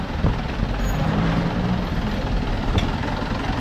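Street traffic rumble: vehicle engines running and passing, with a faint engine hum about a second in and a single sharp click near the end.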